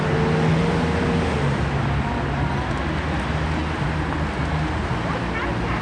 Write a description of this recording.
At U Pankstraße, crossroads Prinzenallee Badstraße. [Hi-MD-recorder Sony MZ-NH900 with external microphone Beyerdynamic MCE 82]